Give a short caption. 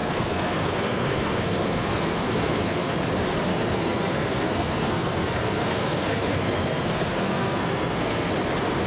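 Floodwater rushing across flat limestone rock and pouring over a rock ledge in a small waterfall: a loud, steady, unbroken wash of churning water. The creek is swollen with floodwater after heavy rain.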